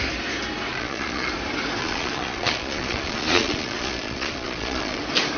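Wire shopping cart rolling over a tiled supermarket floor, its wheels and basket rattling steadily, with a few sharper clanks.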